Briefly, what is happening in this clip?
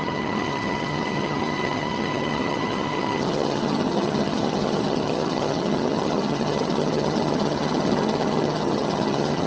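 UH-60 Black Hawk helicopter running.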